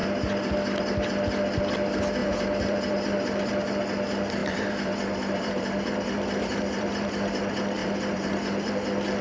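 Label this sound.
hum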